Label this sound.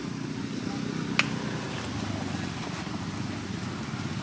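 engine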